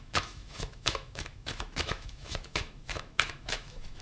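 A tarot deck being overhand-shuffled by hand: a quiet, even run of short card slaps and flicks, about four a second.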